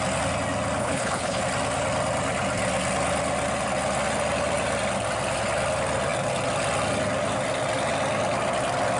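1972 Pontiac GTO's V8 engine running at a steady low idle as the car creeps away at walking pace.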